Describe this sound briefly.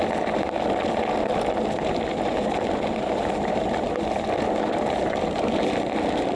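Steady rush of wind over the microphone while riding a bicycle.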